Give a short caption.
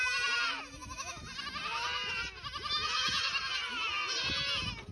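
A herd of goats, kids and does, bleating all at once: many overlapping, high, quavering calls. The kids are calling to their mothers as they are released back to them.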